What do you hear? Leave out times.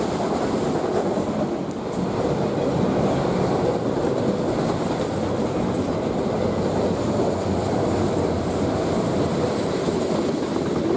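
Cars of a mixed manifest freight train rolling past at close range: a steady, loud rumble of steel wheels on rail with clickety-clack over the rail joints.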